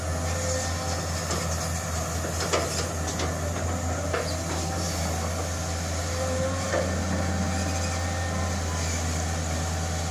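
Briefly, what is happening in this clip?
Caterpillar 320C long-reach excavator's six-cylinder diesel engine running steadily under working load, with a whine from the hydraulics that rises and fades as the boom and bucket move.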